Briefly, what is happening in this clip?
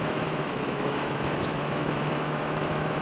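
Motorcycle engine running under way, heard from the bike itself.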